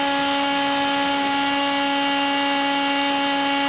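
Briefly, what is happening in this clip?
Sky Surfer RC plane's electric pusher motor and propeller whining steadily in flight, heard from the onboard camera.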